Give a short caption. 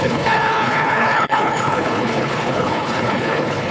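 Diesel locomotive running close by, its engine and wheels on the rails making a steady rumble.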